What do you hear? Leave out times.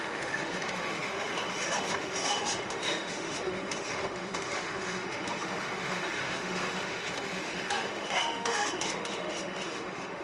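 Chicken drumsticks in masala sizzling steadily in a cast-iron kadai while a steel spatula turns them over, scraping and clinking against the pan.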